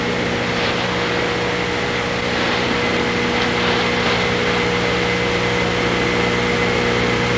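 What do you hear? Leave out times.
Steady hiss and hum with no distinct event.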